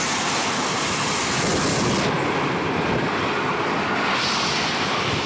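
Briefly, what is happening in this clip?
Pakistan Railways Tezgam Express passenger coaches passing close at speed: a loud, steady rush and rattle of wheels on the rails.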